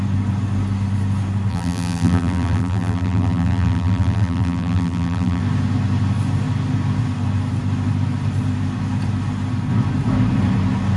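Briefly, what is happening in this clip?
Steady low machine hum, like a motor running without pause, with a few brief rustles and knocks from upholstery fabric being pulled and handled.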